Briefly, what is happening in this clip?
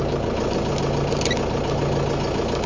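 Arbos 3055 tractor's diesel engine running steadily under load while pulling a disc harrow.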